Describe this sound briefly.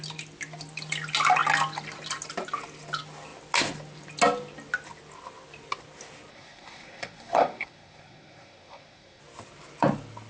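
Shell of a soaked toy dinosaur egg being broken and picked apart by hand over a pot of water.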